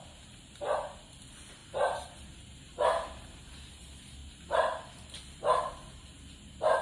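A dog barking over and over, seven barks roughly a second apart.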